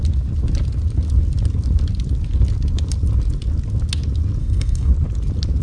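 Wood logs burning in a fireplace: a steady low rumble of flames with scattered crackles and pops, a sharper pop about four seconds in.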